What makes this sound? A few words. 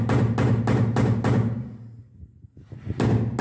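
mallet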